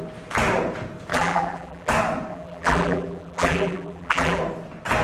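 Drums struck in a steady pulse, one heavy hit about every three-quarters of a second. Each hit has a deep thud and rings out briefly, and the playing gets busier near the end.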